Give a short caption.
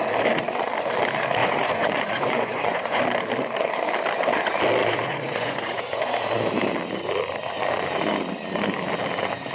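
Battery-powered Plarail toy train running along plastic track: a steady whirring from its motor and gears, with frequent clicks and rattles from the wheels on the track.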